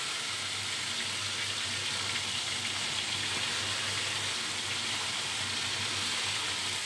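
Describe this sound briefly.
Pieces of spice-braised snake meat frying in hot oil in a metal wok, a loud steady sizzle.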